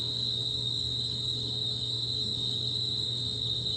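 A steady, unbroken high-pitched tone over a faint low hum.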